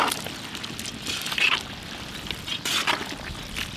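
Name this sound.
frying pan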